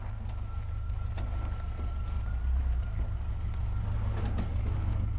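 A 1985 Toyota pickup's engine running low and steady as the truck crawls slowly over rocks, with a few faint crunches of stone under the tyres.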